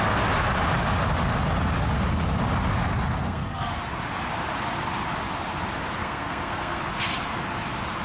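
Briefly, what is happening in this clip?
Jet airliner engines: a steady rumble with a faint high whine.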